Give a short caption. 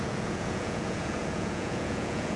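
Cabin noise of a 1961 Piper Comanche in flight: its 180-horsepower four-cylinder engine and propeller running steadily at a constant, unchanging pitch with airflow noise over the airframe.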